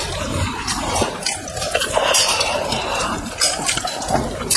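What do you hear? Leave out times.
Chewing and mouth sounds of people eating rice and chicken curry by hand, with scattered short clicks from fingers and a spoon against steel plates and a steel bowl.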